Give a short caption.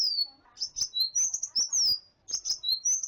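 Kolibri wulung, a sunbird, singing: rapid, high-pitched chattering phrases of short falling notes, repeated over and over with brief pauses between runs.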